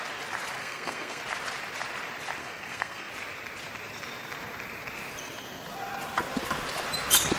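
Steady murmur and fading applause of an arena crowd, then near the end a few sharp clicks of a table tennis ball off the table and rubber bats as a serve is played and returned.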